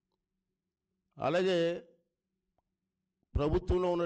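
A man speaking into a microphone: one short word about one and a half seconds in, a pause, then speech starts again near the end.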